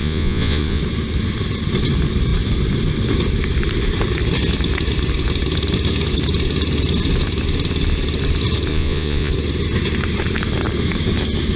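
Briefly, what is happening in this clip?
Motor jigger rail car's small engine running steadily as it travels along the track, with a few sharp clicks from the wheels on the rails.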